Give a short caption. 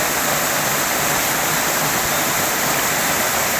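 Steady rush of a shallow forest stream flowing over rocks, an even noise with no breaks.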